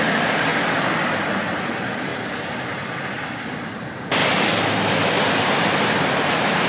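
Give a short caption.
City street traffic noise: a steady hiss of cars and tyres on a wet, snowy road.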